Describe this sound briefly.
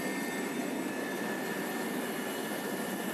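Helicopter in flight heard from inside its cabin: a loud, steady drone of engine and rotors with a steady high whine running through it.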